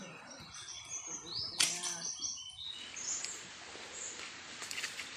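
Birds chirping with a short shout among them, then, about two and a half seconds in, a steady rush of river water running over shallow rapids takes over.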